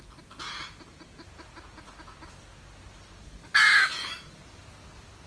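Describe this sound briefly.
Red junglefowl calling.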